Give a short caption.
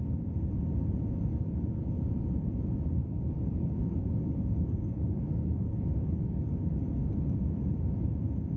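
Airbus A320 cabin noise in flight, heard from a window seat over the wing: a steady, dense low rumble of engine and airflow noise with a faint steady whine above it.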